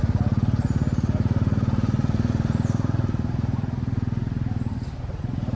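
A small engine running steadily, its fast even firing pulses easing slightly in loudness over the last few seconds.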